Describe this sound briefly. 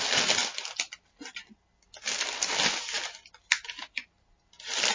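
Clear plastic bags crinkling in three bursts as plastic ink bottles are slid out of them, with small clicks of the bottles being set down on a table.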